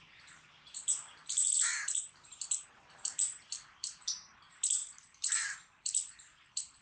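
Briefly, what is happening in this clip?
Small striped squirrel (a chipmunk) chirping.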